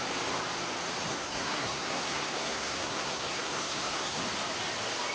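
Steady rushing of falling water, like a waterfall, at an even level.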